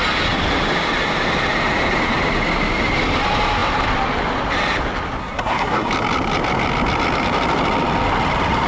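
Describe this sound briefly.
Radio-controlled monster truck's motor and gears whining as it drives over wet sand and through shallow surf, the whine rising and falling with the throttle, over heavy wind and water noise on the onboard microphone.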